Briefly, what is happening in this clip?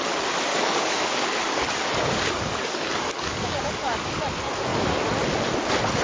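Shallow seawater rushing and washing over and between shoreline rocks.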